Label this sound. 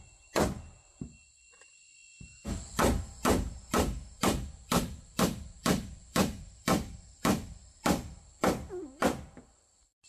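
wood striking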